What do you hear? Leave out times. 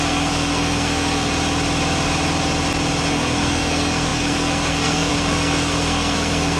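An RV-14 light aircraft's piston engine and propeller droning steadily in cruise flight, heard inside the cockpit.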